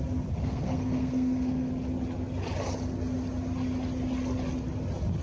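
Tour boat's engine running steadily, a constant low hum over a rumble, with wind buffeting the microphone. A short rush of noise comes about halfway through.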